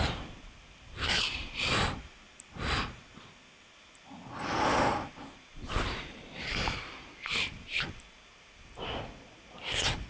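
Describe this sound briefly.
Unprocessed microphone take of a person making breathy, whooshing mouth sounds in about a dozen short swells. It is the raw vocal performance that drives a cloth-movement Foley plugin, heard here without the processing.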